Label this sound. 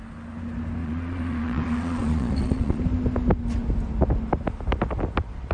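traffic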